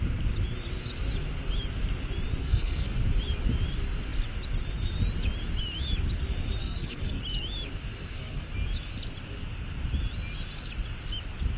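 Two bald eagle chicks peeping in repeated short, high, wavering chirps as they beg while being fed. The chirps are busiest about halfway through. A steady rushing of wind and rain on the microphone runs underneath.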